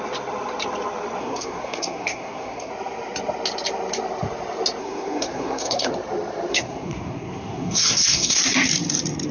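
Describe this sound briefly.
Metal hold-down clamps and stock being handled on an aluminium T-slot bed: scattered clicks and clinks.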